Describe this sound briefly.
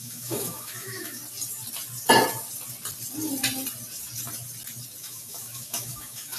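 Sausage frying in a cast iron skillet, sizzling with scattered sharp pops, a few of them loud.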